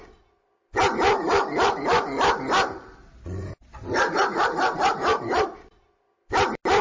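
Dog barking in quick runs of about four or five barks a second, three runs of about two seconds each, then two short barks near the end.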